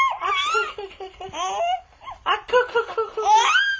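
Baby laughing: quick bursts of rapid laughter between high squeals, ending in one long squeal that rises and then falls.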